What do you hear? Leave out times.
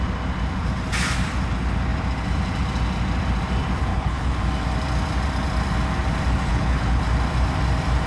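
BNSF diesel locomotive pushing a Jordan snow spreader slowly toward the listener, its low engine rumble steady and growing gradually louder.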